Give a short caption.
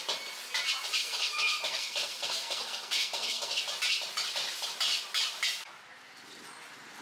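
Metal spatulas rapidly clanking and scraping against steel woks as pad Thai is stir-fried over a sizzling hiss.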